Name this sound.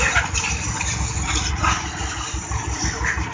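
hose spray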